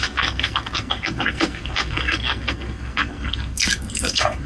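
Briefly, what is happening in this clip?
Close-miked eating of rice and curry by hand: steady chewing and wet mouth clicks.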